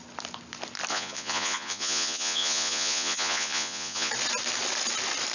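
A clear plastic bag of decorative moss crinkling and crackling as it is handled. The crackles are sparse at first and become dense about one and a half seconds in.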